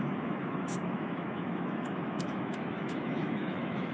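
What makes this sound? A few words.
ambient noise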